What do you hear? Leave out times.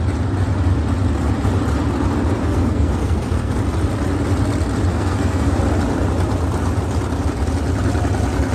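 Winged sprint cars' V8 engines running as a pack on a dirt oval, a steady low drone.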